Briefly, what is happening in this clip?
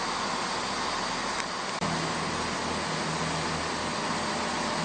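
A Chiltern Railways diesel multiple unit running into the platform, its underfloor diesel engine drumming steadily under the rumble of the wheels on the rails.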